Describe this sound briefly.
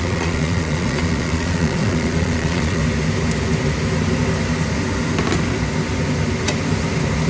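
Sliced onions sizzling in hot oil in a frying pan, stirred with a wooden spatula, with a few sharp taps of the spatula against the pan. A steady low hum runs underneath.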